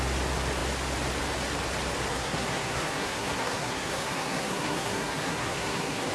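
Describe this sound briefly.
Waterfall rushing steadily.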